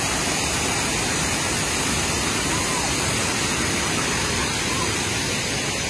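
Waterfall: a wide curtain of water pouring over a rock ledge into a pool, making a steady, even rush.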